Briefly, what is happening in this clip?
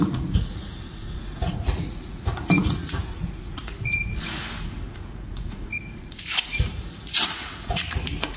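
Pad printing machine running through its print cycles: the ink-cup slide shuttles across the cliché plate and the silicone pad drops onto a plastic part.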